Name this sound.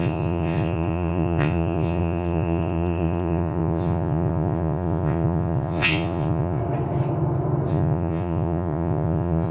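machine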